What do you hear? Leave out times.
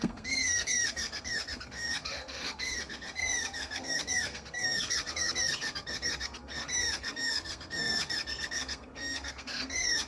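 Birds chirping.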